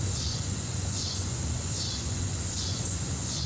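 Insects calling outdoors in a steady rhythm: a high, pulsing chirp repeating about one and a half times a second, over a low steady background rumble.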